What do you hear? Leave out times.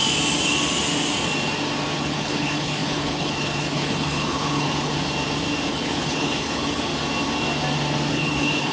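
An XHD 1500mm cast stretch film machine running: a loud, steady mechanical drone with several held hums.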